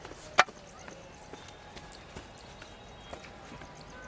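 A single sharp knock about half a second in, then faint scattered taps and clicks.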